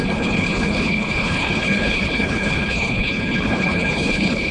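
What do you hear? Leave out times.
Jet engines running steadily: a constant high-pitched whine over a low rumble.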